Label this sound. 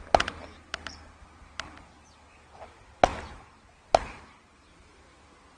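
knock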